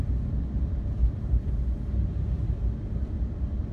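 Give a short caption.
Steady low rumble of a car's engine and tyres heard from inside the moving car's cabin.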